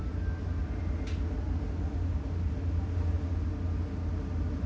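Steady low drone of a Star Ferry's engine heard on board, with one brief sharp click about a second in.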